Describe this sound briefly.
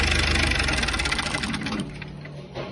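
Rebuilt Perkins 1004.4T four-cylinder turbo diesel running.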